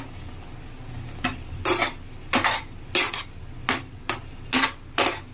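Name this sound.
spatula on pan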